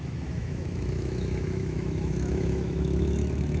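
A motorcycle engine running steadily close by, growing a little louder from about a second in, over a low rumble.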